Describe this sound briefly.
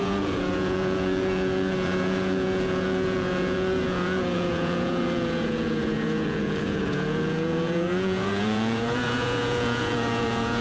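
Snowmobile engine running at speed under the rider, its pitch following the throttle.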